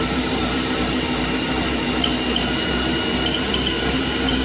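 Haas VF-0E CNC mill spindle running at roughly 3,500 to 3,900 rpm, in the speed band where it sounds rough: a steady hum with a low pulsing throb. The speed is hunting in this band, which the owner puts down to a very loose encoder belt and a possibly worn pulley.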